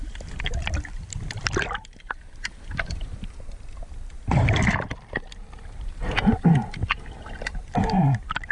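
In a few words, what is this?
water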